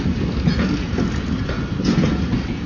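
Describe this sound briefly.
Pakistan Railways passenger coaches rolling past on the adjacent track during a shunting move: a steady rumble with the wheels clicking over rail joints, and a couple of brief high squeals.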